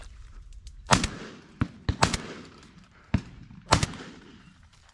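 12-bore shotgun firing three shots over about three seconds: the first about a second in, the second a second later, the loudest near four seconds. Fainter sharp cracks fall between them.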